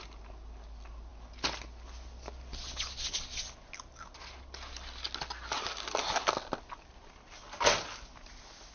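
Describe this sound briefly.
Close-up eating of a chicken nugget mixed with handling of the cardboard nugget box and packaging.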